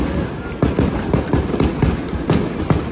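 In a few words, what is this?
fireworks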